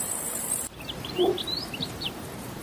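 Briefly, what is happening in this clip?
Meadow insects shrilling in a steady high-pitched chorus.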